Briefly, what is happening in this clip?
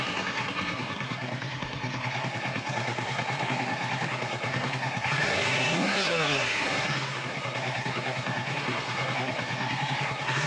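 2020 Kawasaki Ninja 650's parallel-twin engine idling in neutral.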